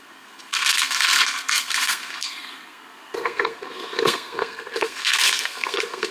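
A clear plastic zip-top bag crinkling and rustling as it is handled and opened, in two spells of crinkling with a few sharp clicks.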